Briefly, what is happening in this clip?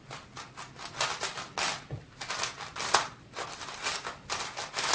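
A plastic speed cube being turned fast by hand: quick runs of light clicking from the layers snapping round, in bursts broken by short pauses.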